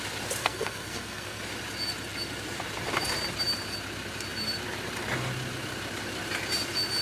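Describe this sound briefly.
Land Rover Discovery 2 Td5's five-cylinder turbodiesel engine pulling the vehicle slowly over rough off-road ground, heard from inside the cab.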